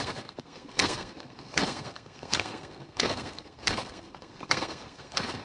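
A knife blade scraping down a ferrocerium rod (fire steel) in about eight quick strokes, a little more than one a second, each strike throwing sparks onto bark tinder that does not catch.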